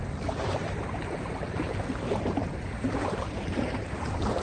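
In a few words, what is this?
lake waves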